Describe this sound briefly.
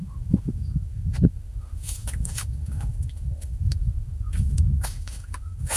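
Wind buffeting a phone's microphone, a steady low rumble, with irregular crunches and rustles of footsteps through grass and undergrowth as the person walks.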